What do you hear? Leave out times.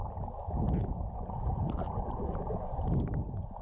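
Underwater sound through an action camera's waterproof housing: a steady, muffled rush of moving water with bubbles and knocks against the housing.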